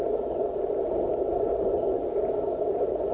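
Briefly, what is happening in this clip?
Steady, muffled ride noise of a road bicycle climbing slowly, picked up by a handlebar-mounted action camera: an even hiss of tyre and air noise with a faint high steady tone above it.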